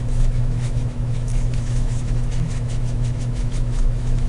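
Paper shop towel rubbing and rustling against a fishing reel's metal frame as old grease is wiped off, a run of short scratchy strokes. A steady low hum sits underneath.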